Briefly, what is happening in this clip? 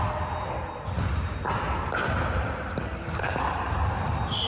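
Pickleball rally: paddles hitting a hard plastic pickleball back and forth, a string of sharp pops.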